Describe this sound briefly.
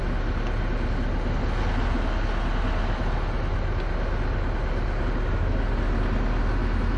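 Towboat's engine running steadily under load while pulling a large boat on a tow line.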